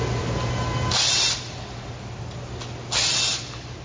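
Two short bursts of hissing spray, about two seconds apart, each lasting under half a second.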